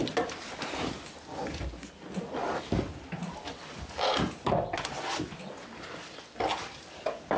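Irregular wooden knocks and thumps as a Percheron draft horse shifts and turns about in its wooden stall.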